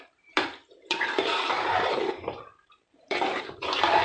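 A spoon stirring and scraping thick carrot-and-semolina halwa around a metal pot, in three scraping strokes: a short one, then two long ones, with brief pauses between.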